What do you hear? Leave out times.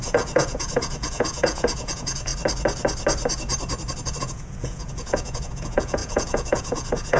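A cloth wetted with paint thinner being scrubbed back and forth over the engravings of an aluminium AR-15 lower receiver, wiping away the excess paint.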